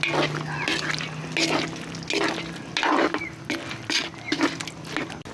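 Spatula scraping and knocking against a wok in irregular strokes while stirring a simmering tomato-sauce chicken stew, with a soft bubbling under the strokes.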